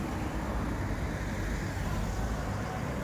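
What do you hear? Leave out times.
City street traffic at night, a steady noise of passing vehicles.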